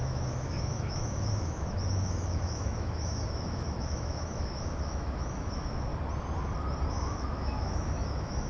Pedestrian bridge above the Smichov Railway Station. The composition of the locomotive and the flock of swifts, an important part of the Prague soundscape. The bridge connects Smíchov and Radlice district and in the middle is the stairs to the perron where few local trains are departure to Hostivice. In distance hums the highway and Mrázovka Tunel.